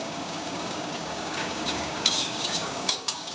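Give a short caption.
A steel ladle stirring and scraping chicken curry in a large steel pan on a gas burner, with frequent clicks and knocks of metal on metal in clusters over a steady sizzle and a steady background hum.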